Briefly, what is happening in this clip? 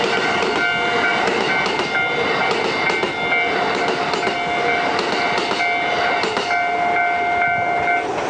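Japanese level-crossing alarm ringing a rapid, steady repeated ding.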